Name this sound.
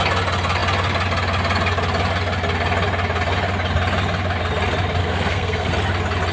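tractor engine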